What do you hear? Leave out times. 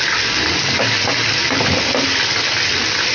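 Chicken pieces frying in hot oil with freshly added spices, a steady sizzling hiss. A wooden spoon stirs through the pot.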